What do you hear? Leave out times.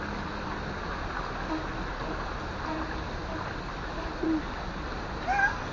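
Steady rush of water in a stone fish-therapy pool, the water stirring around feet dangled in it.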